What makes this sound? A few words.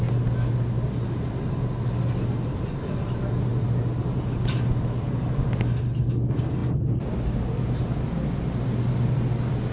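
refrigerator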